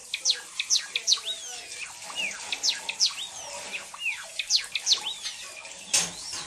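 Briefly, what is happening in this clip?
Cinnamon Java sparrow singing.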